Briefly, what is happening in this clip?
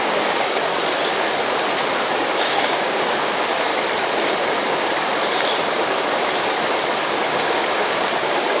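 Steady rush of a river flowing over rocks, an even hiss of running water.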